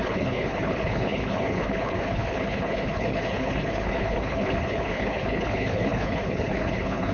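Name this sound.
truck engine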